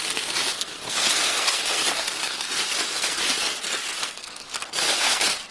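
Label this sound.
aluminium foil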